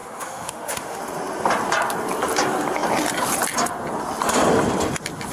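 Rustling and irregular clicks and knocks of movement picked up by a body-worn camera's microphone, with footsteps, as the wearer walks beside a metal dumpster.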